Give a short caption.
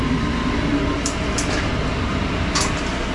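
Steady low mechanical drone from the food truck's running kitchen equipment, with a few sharp light clicks scattered through.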